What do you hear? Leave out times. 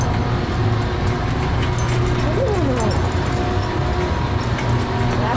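Loud, steady hum of grocery-store refrigeration units, which the shopper takes to be the source of the noise, with a shopping cart rolling along the aisle. Two brief knocks stand out later on.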